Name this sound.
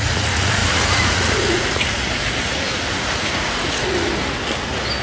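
pigeon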